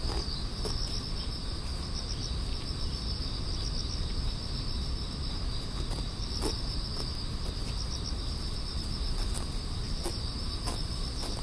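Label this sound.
insects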